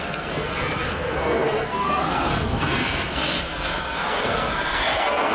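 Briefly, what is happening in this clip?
Large radio-controlled monster truck, a Traxxas X-Maxx, being driven hard on frozen grass and asphalt: its electric motor whines up and down in pitch with the throttle over a steady rush of tyre noise.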